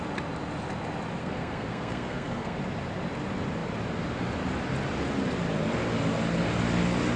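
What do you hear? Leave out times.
Road traffic.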